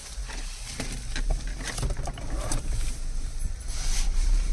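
Car cabin on a rough dirt road: a low rumble of engine and tyres with scattered knocks and rattles, growing louder about four seconds in.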